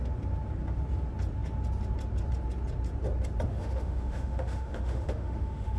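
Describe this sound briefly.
Light scattered clicks and ticks of a gas grill's push-button igniter retaining nut being threaded on by hand against the control panel, over a faint steady thin tone and low background rumble.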